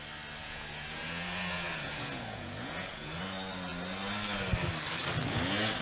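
Dirt bike engine running low at first, then revved up and down in repeated swells of throttle. Sharp knocks come about four and a half seconds in.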